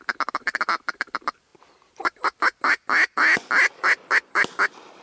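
Duck quacking: a fast run of short quacks, then after a brief pause a slower series of louder quacks that builds and then tapers off.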